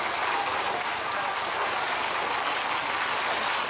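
Dense, steady clatter of many horses' hooves on the street mixed with crowd noise.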